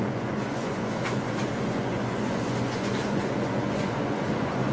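Route bus's diesel engine running steadily under way, with road and cabin noise heard from inside the bus just after moving off from the stop.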